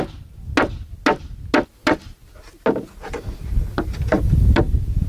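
An axe chopping into a wooden plank: about ten sharp strikes at an uneven pace, cutting out the notch for the bees' entrance in a transitional beehive board.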